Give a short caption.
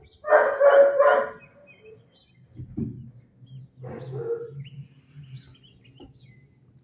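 Dog barking in quick runs of barks.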